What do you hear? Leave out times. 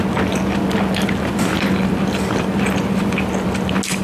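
Close-miked eating sounds: chewing soft paneer cubes in butter masala gravy, with frequent short, sharp wet mouth clicks and smacks. A steady low hum runs underneath.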